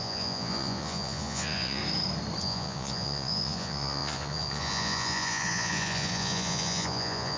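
Crickets trilling steadily in a single high-pitched tone, faint, with a few sharp ticks scattered through it.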